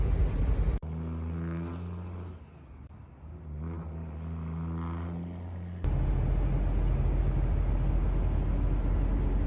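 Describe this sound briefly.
Steady low rumble of a semi truck moving down the highway, engine and road noise heard inside the cab.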